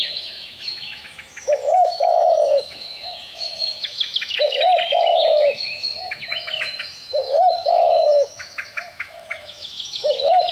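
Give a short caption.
Birds calling.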